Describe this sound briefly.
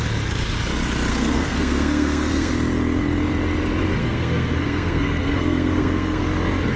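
KTM enduro dirt bike's engine heard up close from on the bike while riding a trail, its pitch repeatedly rising and falling as the throttle opens and closes.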